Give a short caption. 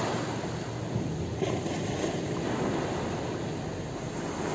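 Sea waves breaking and washing up a pebble beach.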